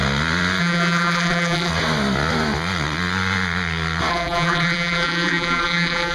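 Yamaha YZ250F's single-cylinder four-stroke motocross engine. The pitch rises and falls over and over as the throttle is worked, with short drops between pulls.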